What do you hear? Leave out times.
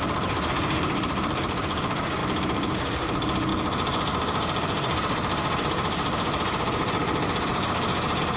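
Pneumatic air tool hammering rapidly and continuously on the truck's leaf-spring suspension.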